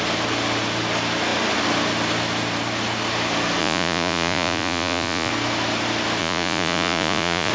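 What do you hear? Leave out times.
Steady drone of a DC-3 Dakota's two radial piston engines and propellers, heard inside the flight deck during the landing approach.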